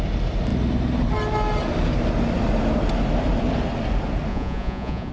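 Car-carrier semi truck driving past, a steady low engine and road rumble. A short horn toot sounds about a second in.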